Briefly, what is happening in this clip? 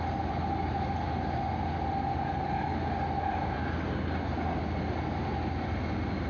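LA Metro C Line light-rail train running at steady speed, heard from inside the passenger car.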